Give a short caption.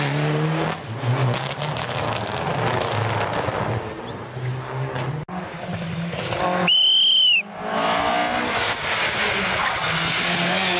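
Rally car engines revving hard on the stage, pitch climbing and dropping through gear changes as the cars come past. Late on there is a brief, sharp high-pitched squeal.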